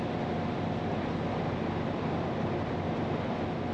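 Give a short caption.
Scania P410 truck's diesel engine running steadily under way, with road and tyre noise, heard from inside the cab. A faint steady whine sits above the drone through most of it.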